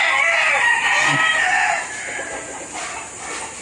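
A rooster crowing: one long call that fades out about two seconds in.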